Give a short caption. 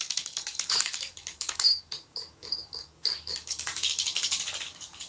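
Budgerigar's feet pattering on paper maps as it walks about: quick, irregular runs of light tapping steps that stop and start.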